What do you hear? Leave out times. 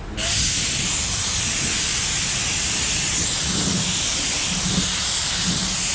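Compressed-air spray gun hissing steadily as it sprays a grey coat onto a van's rocker panels.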